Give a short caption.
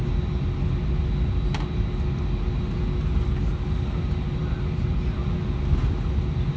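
Airbus A320 taxiing with its jet engines at idle, heard inside the cabin: a steady low rumble with a constant hum, and a few faint clicks.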